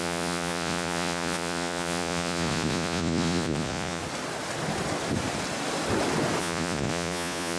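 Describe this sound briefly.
Sea waves washing against a rocky shore, with wind buffeting the microphone in gusts.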